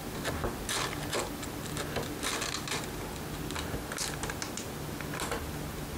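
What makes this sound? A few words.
fork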